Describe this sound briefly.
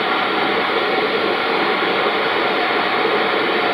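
Steady rushing hum of an electric locomotive with its cooling blowers running, even and unbroken, with faint steady tones under the hiss.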